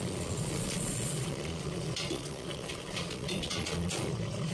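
Ingredients being arranged in a metal pot of raw fish and chilies, with a few sharp clicks of a utensil against the metal about one and a half seconds in and a cluster more near the end, over a low steady hum.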